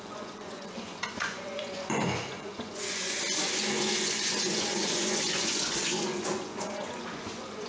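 Water running from a kitchen tap for several seconds, after a few clinks and a knock of kitchenware.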